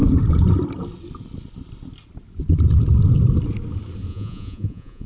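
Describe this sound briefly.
Muffled water sloshing, heard through an underwater camera's housing.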